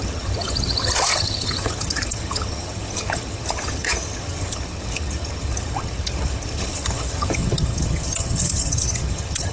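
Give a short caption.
Paddling a sit-in kayak: the paddle blades splash and drip in the water, with scattered light clicks.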